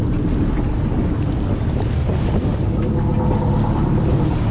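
Steady drone of a boat engine running, mixed with wind buffeting the microphone and water washing against the hull.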